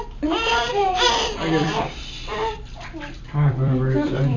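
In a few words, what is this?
baby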